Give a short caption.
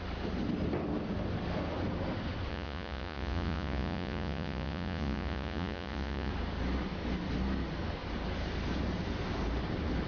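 MAN TGX truck's diesel engine running steadily, heard from inside the cab.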